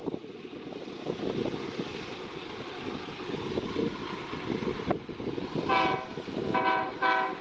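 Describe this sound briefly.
Diesel-electric locomotives hauling a loaded iron ore train up a steep grade, engines working hard under load.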